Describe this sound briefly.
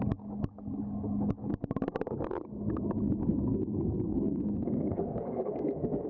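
Muffled water sound recorded underwater while swimming in a flooded cave, with gurgling and many sharp clicks and knocks.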